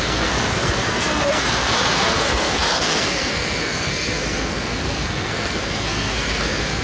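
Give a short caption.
Surf breaking and washing up the beach, with a steady low rumble of wind on the microphone.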